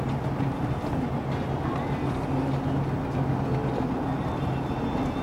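Steady vehicle engine drone and tyre rumble heard from inside a car driving on a highway.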